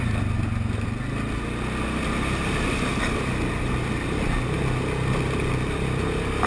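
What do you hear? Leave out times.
TGB Blade 425 quad's single-cylinder four-stroke engine running as it is ridden over a dirt track, with the throttle varying.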